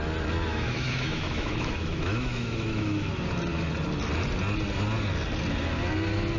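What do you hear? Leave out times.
Simson moped's two-stroke single-cylinder engine racing on a dirt track, heard close up from the rider's onboard camera, its pitch rising and falling again and again as the rider opens and eases the throttle through the turns.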